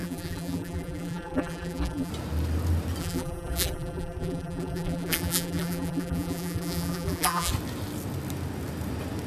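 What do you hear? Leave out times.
Egg batter sizzling on a hot flat-top griddle: a steady frying hiss.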